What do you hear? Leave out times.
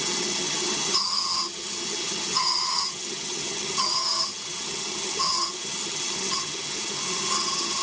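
CNC lathe spindle running while a carbide insert turns a Victorian ash timber dowel.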